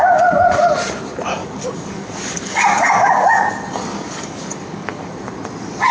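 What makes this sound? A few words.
dog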